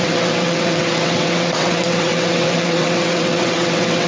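Lampworking torch flame hissing steadily on a glass tube being heated for a bend, under a steady hum, with one sharp click a little under two seconds in.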